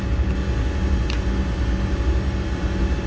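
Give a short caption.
Milltronics Partner 1G CNC vertical machining center running.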